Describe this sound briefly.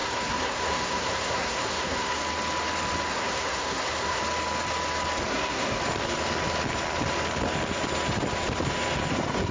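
Steady engine drone and wind noise of the aircraft filming from the air.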